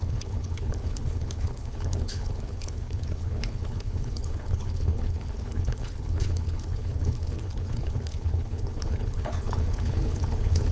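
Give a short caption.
Wood log fire burning: a steady low rumble of flames with scattered sharp crackles and pops from the burning wood.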